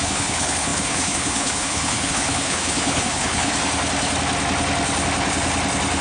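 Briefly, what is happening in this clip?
Band sawmill sawing lengthwise through a log: a steady machine drone from the mill's drive, with the blade's even hiss in the wood laid over it.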